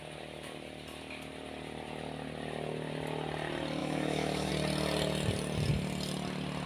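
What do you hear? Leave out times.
An engine passing by.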